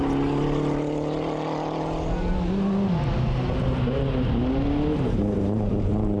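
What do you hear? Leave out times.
Rally car engines revving hard as the cars pass on gravel, the pitch climbing and dropping again and again with each gear change.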